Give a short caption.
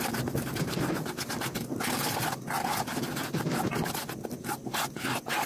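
Metal spoon scraping and clinking against a stainless steel bowl while stirring a flour batter, in irregular strokes.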